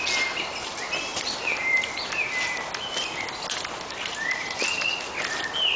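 Several songbirds singing, short whistled phrases overlapping one another, over footsteps on a dirt path. A single sharp click about halfway through stands out as the loudest sound.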